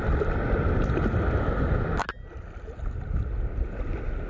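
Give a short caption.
Wind buffeting the microphone over shallow sea water washing across a reef flat, a steady rushing noise heavy in the lows.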